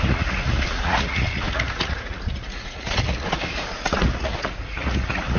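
Mountain bike running fast down a rough dirt trail: tyres rumbling over the ground and the bike rattling with many sharp knocks, with wind buffeting the microphone.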